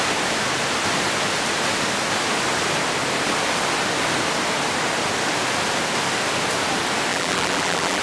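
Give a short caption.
Heavy monsoon downpour: a steady, dense hiss of rain falling on tiled roofs and trees.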